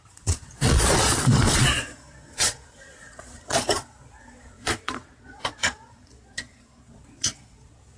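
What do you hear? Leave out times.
Scattered clicks and knocks of hands fitting parts and tools under a car's dashboard.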